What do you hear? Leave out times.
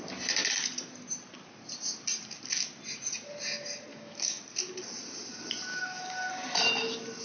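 Metal spoon clinking and scraping against a ceramic bowl while eating: scattered light taps, some ringing briefly.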